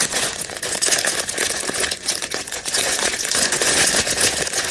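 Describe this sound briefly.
Thin plastic packaging bags crinkling and rustling continuously as they are cut open with scissors and handled.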